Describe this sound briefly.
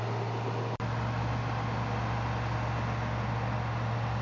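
Heavy diesel earthmoving machinery running steadily, a constant low engine drone.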